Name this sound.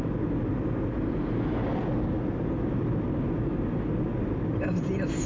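car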